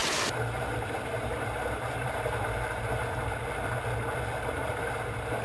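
Water rushing loudly over the mouth of a fibreglass water slide. Under half a second in it cuts off sharply and gives way to a quieter, steady low hum with a thin hiss of water running down the slide's chute.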